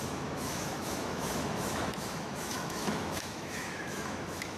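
Car interior trim being pried off its plastic clips and handled: a few scattered clicks and thuds over a steady background noise.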